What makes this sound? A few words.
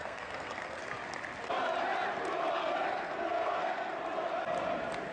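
crowd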